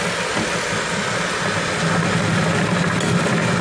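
Kinetic sculpture mechanism running: a steady low mechanical hum that grows louder from about halfway through, with one sharp click just after three seconds.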